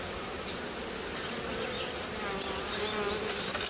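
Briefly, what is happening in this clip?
Honeybees buzzing around a wooden hive, a steady faint hum whose wingbeat tones drift up and down.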